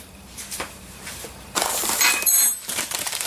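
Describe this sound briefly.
Salt being scooped with a spoon from its packet.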